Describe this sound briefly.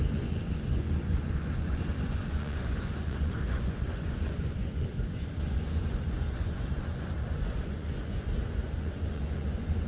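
Autorack freight cars rolling past close by.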